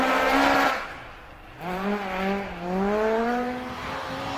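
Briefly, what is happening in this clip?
Volkswagen Golf Mk3 rally car's engine revving hard, its pitch climbing and dropping again and again as it shifts through the gears, over several loud passes. A hiss rides along with the loudest stretches.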